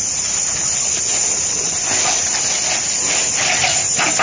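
A steady high hiss, with a few faint scratches of fingers working fertilizer granules into loose soil near the end and a short sharp tick just before it ends.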